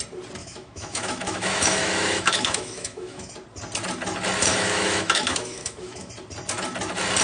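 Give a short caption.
Sakura-Stitch S-254 automatic two-needle belt loop attaching machine tacking belt loops onto jeans.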